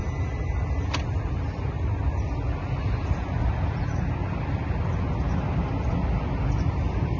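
Volvo B5254T2 2.5-litre turbocharged inline five-cylinder engine running steadily, heard up close in the engine bay.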